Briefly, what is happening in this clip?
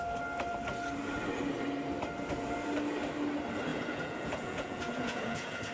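Japanese level-crossing warning bell ringing steadily while a Tobu 8000-series train runs on the rails with a quick clicking of wheels over rail joints.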